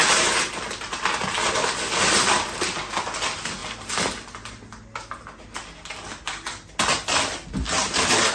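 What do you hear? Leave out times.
Irregular rustling and handling noises as the wrapping is opened and a rolled carpet is unrolled by hand.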